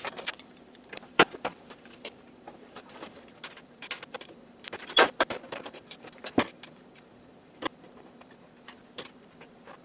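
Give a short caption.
Small metal screws and stove hardware clinking and rattling as they are handled: irregular sharp clicks, with a few denser clusters.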